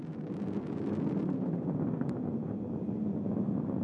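Atlas V rocket in powered ascent, its RD-180 main engine throttled down for max-Q with the solid rocket boosters burning: a steady low rumble that grows a little louder over the first second, with a faint click about halfway.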